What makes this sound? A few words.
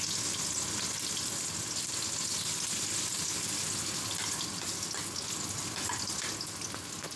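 frying food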